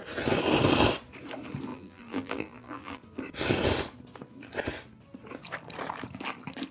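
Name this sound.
eating noodles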